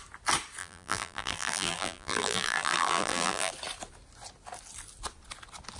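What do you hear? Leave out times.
Plastic crinkling and crackling as soft modelling clay is handled in plastic packaging: a piping bag squeezed and clay peeled out of a plastic tub.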